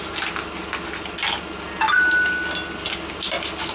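Knife and fork clicking and scraping against a ceramic plate while carving a roast chicken, with one metal clink about halfway through that rings on as a clear tone for just under a second.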